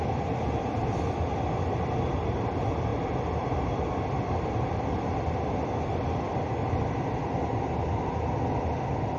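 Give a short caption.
Seoul Subway Line 4 train running at speed through a tunnel, heard from inside the car: a steady rumble and rush of wheels on rail with a steady hum running through it.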